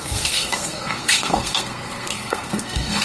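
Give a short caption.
Light metallic clicks and clinks of small bolts, nuts and a hex key being handled and turned on an aluminium bike rack while its bolts are tightened.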